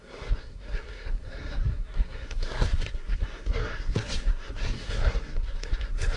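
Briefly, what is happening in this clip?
A runner's footsteps on forest ground, with breathing and a low rumble of handling or wind close to the microphone.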